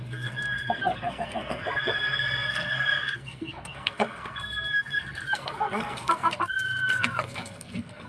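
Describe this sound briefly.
Chickens clucking and calling as they feed.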